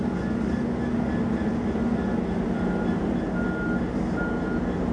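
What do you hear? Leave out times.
Diesel locomotive of a Metrolink commuter train running steadily at close range, a dense low rumble.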